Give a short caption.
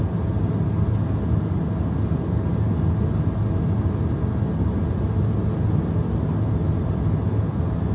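Steady cabin noise inside an Embraer ERJ-170 airliner in flight: a low rumble of airflow and its two GE CF34-8E turbofan engines, with a faint steady whine.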